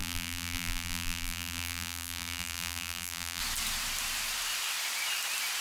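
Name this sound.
rain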